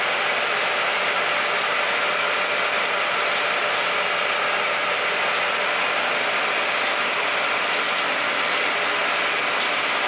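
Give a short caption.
Steady hum and hiss of a Choshi Electric Railway 2000-series electric train standing at the platform, its onboard equipment running while the train is at rest.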